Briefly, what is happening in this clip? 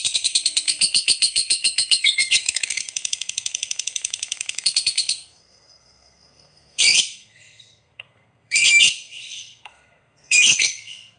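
Lovebird calling.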